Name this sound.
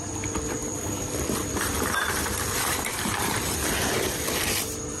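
water splashing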